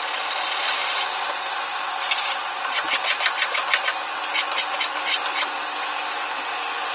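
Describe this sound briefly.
Hand sanding of a steel knife blade with 500-grit sandpaper. A long rub comes first.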